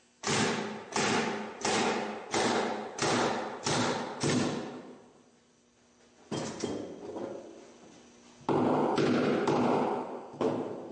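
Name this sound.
nail gun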